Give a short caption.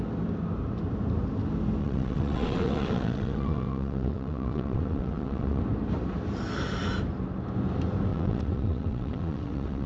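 Car driving on a wet road, heard from inside the cabin: a steady drone of engine and tyres with a low engine hum.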